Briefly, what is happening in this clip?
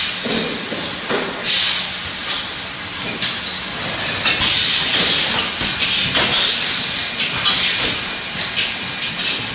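Packaging line with an HM 4000S servo cross web labeller running.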